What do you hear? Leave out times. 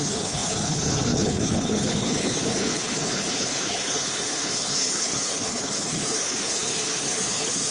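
An E4 series Max double-decker Shinkansen rolls slowly past with a steady rumble of wheels and running gear.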